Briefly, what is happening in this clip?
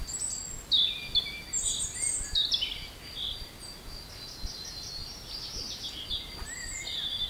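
A chorus of several songbirds singing, with many short, varied phrases and chirps overlapping, over a thin, steady high tone.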